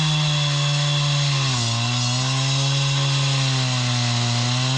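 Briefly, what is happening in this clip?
Gas-powered concrete cut-off saw cutting into a concrete foundation wall, its engine running at high speed throughout. The engine pitch sags and recovers again and again as the blade is pressed into the cut.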